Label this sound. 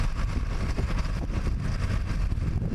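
tractor engine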